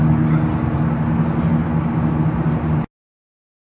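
A steady low mechanical hum, like a motor running, that cuts off suddenly about three seconds in.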